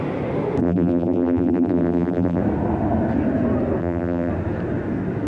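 Distant jet aircraft rumble that swells suddenly about half a second in and then slowly fades.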